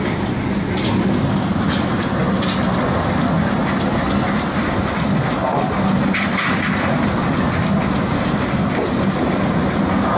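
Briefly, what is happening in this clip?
Tooth roller log debarker running: logs tumbling and rattling against the toothed rollers as their bark is stripped off. A dense, steady mechanical clatter.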